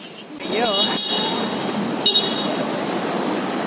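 Steady city street traffic noise from passing vehicles. About a second in there is a short wavering voice, and just past two seconds a brief high-pitched beep.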